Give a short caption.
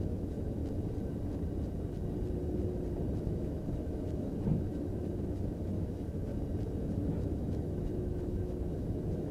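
Steady low rumble with a faint hum and no distinct sounds: the background noise of an old film soundtrack between narration lines.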